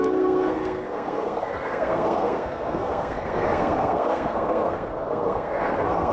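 Skateboard wheels rolling on an asphalt pump track: a steady rough rumble that rises and falls a little in level, with some wind on the microphone.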